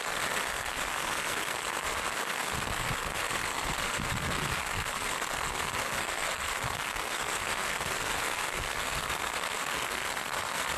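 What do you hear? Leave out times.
Steady rain falling on open fields and leafy plants, an even hiss.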